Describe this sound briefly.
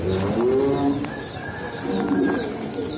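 Doves cooing in low, soft phrases, with faint chirps from small birds.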